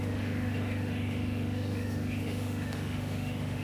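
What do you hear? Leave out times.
A steady low mechanical hum, like a running motor or engine, under birds chirping outdoors.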